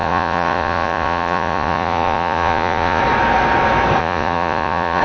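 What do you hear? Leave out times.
Electric heat gun running steadily, its fan blowing with a faint steady whine, as it heats heat-shrink tubing over a crimped ring terminal on the wire end.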